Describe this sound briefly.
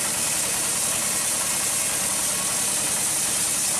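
Band sawmill running steadily, its blade cutting lengthwise through a waterlogged log with a constant machine drone and the hiss of the cut.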